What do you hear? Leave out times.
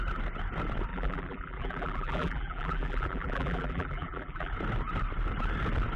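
WLtoys K939 RC car's 3656 4000 kV brushless motor and drivetrain, heard from on board, with a steady whine while driving over grass and many short knocks from the rough ground.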